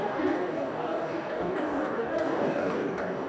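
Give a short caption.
Table tennis balls clicking irregularly on bats and tables.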